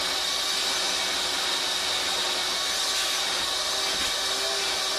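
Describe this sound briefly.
Vacuum cleaner starting up and running steadily, its motor hum stepping up and down a little in pitch now and then.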